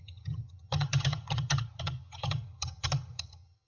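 Computer keyboard keys being typed: about a dozen quick, uneven keystrokes in a short burst, over a low hum.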